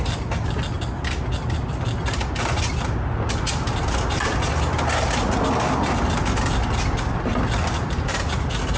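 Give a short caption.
Scattered small plastic clicks and taps as the G63's grille bezel is worked by hand and pressed back into its clips.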